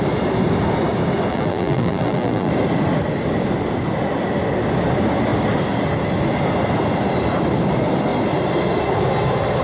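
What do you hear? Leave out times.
A long train of empty steel-carrying flat wagons rolling past close by: a loud, steady rumble and rattle of wheels on rail.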